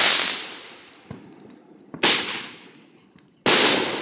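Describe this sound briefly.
Fireworks going off close by.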